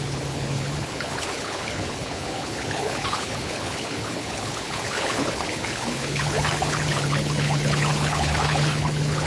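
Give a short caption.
Small waves splashing and lapping against the rocks of a lake shore, in uneven surges.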